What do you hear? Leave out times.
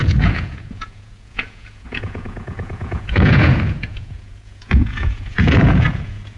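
Battle noise on an old film soundtrack: irregular rifle shots and shell bursts.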